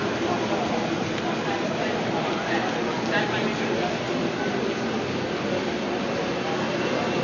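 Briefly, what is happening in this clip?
Background voices of people talking in a velodrome over a steady low hum, consistent with the keirin pacing motorbike's engine running at an even speed ahead of the riders.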